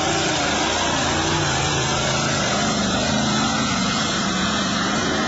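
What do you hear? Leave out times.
Mud-bog pickup truck engine running hard at high revs through a water-filled mud hole, its pitch sagging and climbing under a loud wash of noise.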